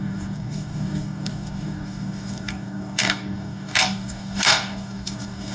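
Three sharp clicks a little past the middle, the last the loudest, with a few fainter ticks, from handling the oxygen sensor at the motorcycle's exhaust mid-pipe. A steady low hum runs underneath.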